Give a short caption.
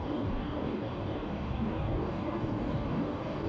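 Régio2N double-deck electric multiple unit approaching and running past: a steady rush of traction motors and wheels on rail that grows louder as it nears.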